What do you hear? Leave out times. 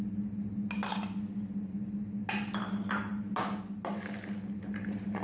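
Kitchen utensils knocking and clinking against a bowl in scattered separate strikes, one duller thump among them, as chopped onion is added to a chickpea and potato mix, over a steady low hum.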